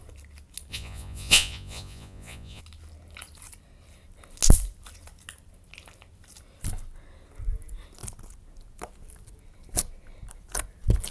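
Glitter slime being handled, with scattered sharp pops and clicks and one much louder pop about four and a half seconds in.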